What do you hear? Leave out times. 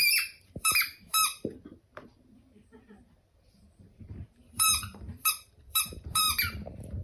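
A black Labrador chewing a squeaky toy ball, making it squeak again and again. The short, high squeaks come in quick runs.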